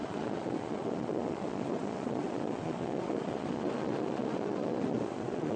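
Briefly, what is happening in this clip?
Small surf waves breaking and washing up on a sandy beach: a steady rush of water.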